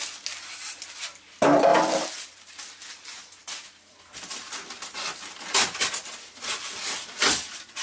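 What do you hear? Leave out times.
Plastic wrapping crinkling and cardboard packing being handled and lifted out of a printer box, in irregular rustling bursts with several louder crinkles.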